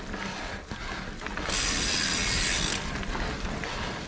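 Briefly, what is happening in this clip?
Mountain bike rolling down a dirt singletrack, its tyres rumbling and the bike rattling and clicking over the ground. The rear hub's freewheel ratchet buzzes in three stretches of coasting.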